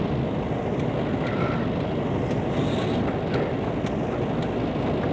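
Steady low rumbling background noise with faint ticks scattered through it.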